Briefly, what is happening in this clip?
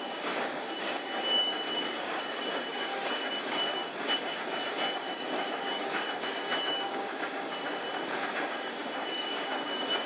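Pad production-line machinery and conveyor running continuously: a steady, dense mechanical whirring and clatter with a thin high whine held through it.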